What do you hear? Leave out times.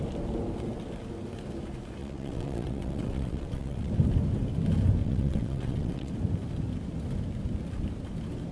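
Steady rain falling.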